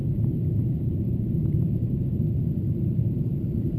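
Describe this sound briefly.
Steady low cabin roar of a Boeing 777-200ER on its approach descent: its Rolls-Royce Trent 895 engines and the airflow past the fuselage, heard from a window seat.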